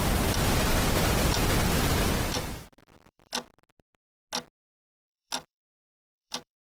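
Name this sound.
wall clock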